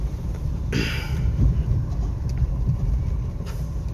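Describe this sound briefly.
Suzuki XL7's 1.5-litre four-cylinder engine running with a steady low rumble as the car sets off, with three short bursts of hiss.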